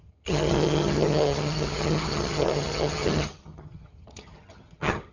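Cordless drill spinning a 1-inch hole saw to re-bore the existing deadbolt hole in a door. It runs steadily for about three seconds, then stops, and a few short scraping bursts follow.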